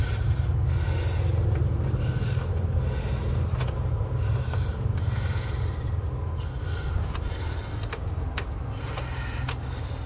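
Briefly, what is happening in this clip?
A flexible corrugated lower radiator hose being pushed and twisted onto the radiator neck by hand.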